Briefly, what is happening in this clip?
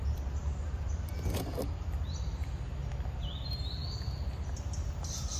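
Forest ambience: birds chirping in short rising calls over a steady low rumble.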